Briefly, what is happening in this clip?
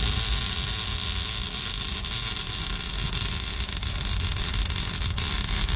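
Electric welding on the car's floor pans.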